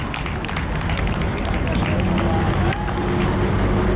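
Distant voices of young footballers calling on an outdoor pitch, over a steady low rumble, with scattered light clicks.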